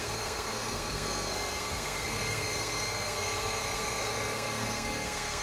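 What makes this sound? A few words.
power drill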